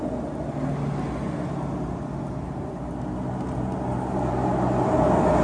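Motor vehicle running, a steady hum with low rumble that grows louder toward the end.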